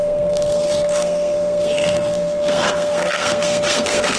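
Chef's knife sawing through raw bluefin tuna loin down to a plastic cutting board: rapid back-and-forth scraping strokes that start about three seconds in. A steady thin hum-like tone runs underneath.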